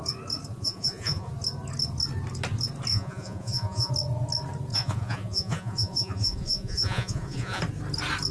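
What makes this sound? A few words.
cricket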